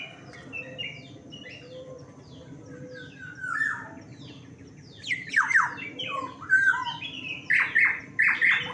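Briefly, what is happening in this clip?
Caged black-naped oriole (Sumbawa kepodang) calling busily.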